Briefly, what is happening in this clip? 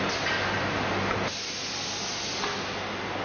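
Wheel-rim roll-forming machine running: a steady, dense mechanical noise with a low motor hum that drops out and comes back, its level changing abruptly several times.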